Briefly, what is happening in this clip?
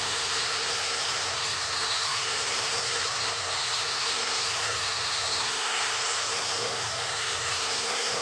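Electric angle grinder running steadily under load with a 100-grit dry resin diamond polishing pad scrubbing over a marble floor during dry grinding. The motor whine wavers slightly up and down as the pad is worked across the stone.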